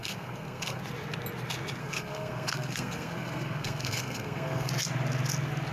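A small knife slitting fresh green chillies lengthwise in the hand, giving scattered faint crisp clicks and snips, a few of them sharper than the rest. A low steady hum runs underneath.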